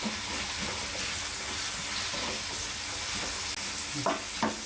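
Sliced carrots and meatballs sizzling steadily in hot oil in a wok while being stirred with a spatula. Two sharper knocks of the spatula against the wok come close together near the end.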